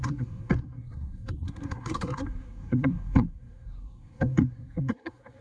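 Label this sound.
bearing press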